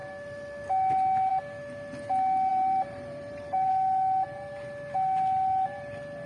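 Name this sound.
crossing alarm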